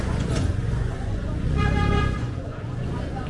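A vehicle horn sounds once, a short steady honk about one and a half seconds in, over street noise and voices.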